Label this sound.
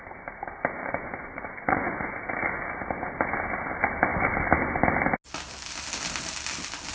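grill fire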